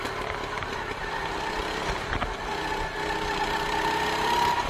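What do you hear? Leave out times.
Go-kart's small single-cylinder engine running hard on a lap, its pitch dropping as the kart slows for corners and climbing again on the straights.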